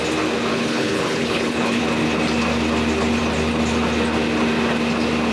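Steady mechanical hum of kitchen equipment with scattered light clicks and knocks, and a brief louder clatter near the end.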